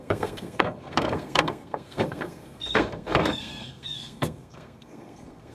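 Grille cover panel being laid over the top of a pickup's grille and shifted into place: a run of knocks, clicks and scraping as it rubs and taps against the grille and radiator support, settling down near the end.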